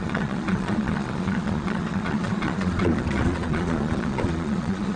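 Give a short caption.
Crane Carrier LET2 garbage truck with a Leach rear-loader body running with a steady low hum while its cart tippers dump wheeled refuse carts into the hopper, with repeated knocks and bangs of the plastic carts and lids.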